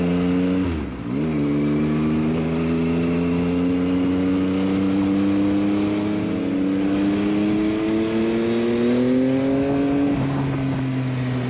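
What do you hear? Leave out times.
Motorcycle engine heard from the rider's seat, its revs rising and falling slowly as it rides.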